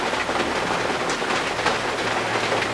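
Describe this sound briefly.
Steady rain pattering on the body and windows of a 1951 Mercury, heard from inside the cabin as a dense patter of small drop clicks.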